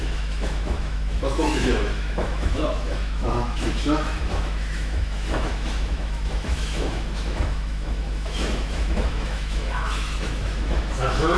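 Indistinct voices talking in a large, echoing hall, over a steady low hum. The voices come in short stretches, loudest near the end.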